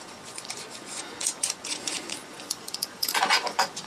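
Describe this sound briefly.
Light metal clicks and clinks of small hand tools being handled: a driver bit pushed back into its holder and a folding knife set down on a silicone work mat. A few single clicks.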